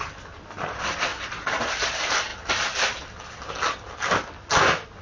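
Clear plastic bag filled with tempera paint being handled, its plastic crinkling softly, with two louder, sharp crackles near the end.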